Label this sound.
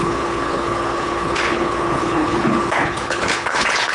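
applause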